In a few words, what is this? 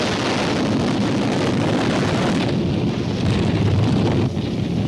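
bomber aircraft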